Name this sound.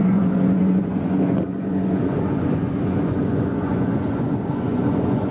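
car engine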